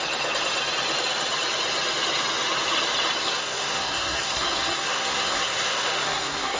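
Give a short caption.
Milling machine running, its 17.4 mm slot drill cutting a 5 mm-deep seal recess into a Cosworth engine block as the cutter is wound down. A steady, dense machining noise with a faint whine.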